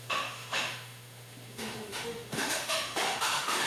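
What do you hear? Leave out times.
Banana-oat pancake batter frying in a nonstick pan.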